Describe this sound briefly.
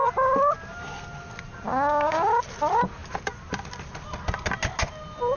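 Brown laying hens clucking in about five bouts of wavering, rising-and-falling calls.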